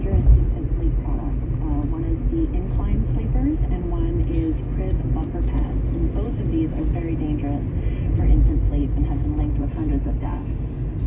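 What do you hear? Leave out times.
Steady road and engine rumble inside a moving car's cabin, with muffled talk from the car radio underneath.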